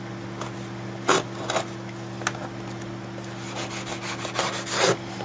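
A small packaging box being opened by hand: scraping and rubbing of the packaging, with a few sharp knocks about a second in and again near the end, over a steady low hum.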